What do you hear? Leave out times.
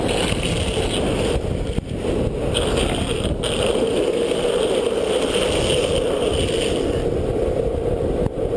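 Steady loud rush of wind on the microphone together with longboard wheels rolling over asphalt at downhill speed.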